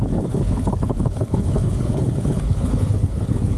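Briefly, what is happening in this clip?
Harley-Davidson Street Glide Special's V-twin engine running while riding, with wind on the microphone.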